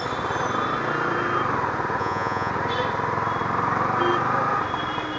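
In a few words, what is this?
motorcycle engine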